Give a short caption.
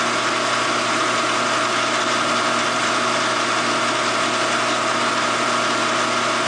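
Phase-O-Matic CNC phase converter running with a steady electrical hum that holds its pitch and level throughout.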